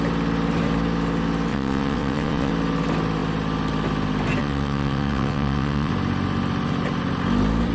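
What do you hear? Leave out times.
Timberjack log skidder's diesel engine running steadily while its winch drags logs in on the cable.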